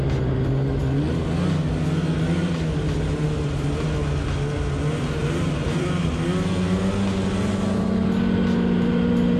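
Polaris Switchback Assault 850 snowmobile's two-stroke engine running at a steady trail cruise. The engine note wavers slightly and rises a little near the end.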